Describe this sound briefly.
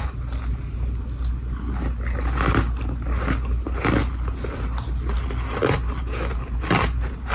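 Close-miked biting and chewing of powdery and nugget ice: a dense, irregular run of crisp crunches.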